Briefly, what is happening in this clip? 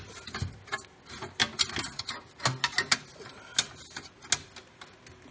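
A string of irregular light clicks and taps of sheet-metal panels as the cover of a fireplace blower fan-kit housing is handled and fitted back in place by hand.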